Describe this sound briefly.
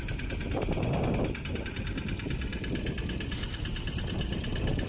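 A fishing boat's engine running steadily at low speed.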